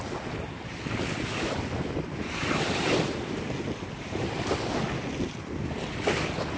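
Wind buffeting the microphone over choppy harbour water lapping, in gusts that swell and fade, the strongest about two and a half seconds in. It cuts off suddenly at the end.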